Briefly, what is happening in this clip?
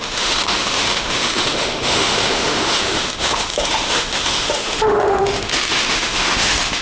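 Cardboard box flaps handled with scattered soft clicks.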